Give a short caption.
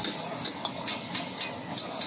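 Food sizzling in a hot wok under a steady frying hiss.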